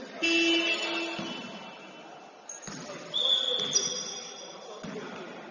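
A basketball bouncing on a sports-hall floor, a few single knocks between about two and a half and four and a half seconds in. Voices call out near the start, and a short shrill tone sounds about three seconds in.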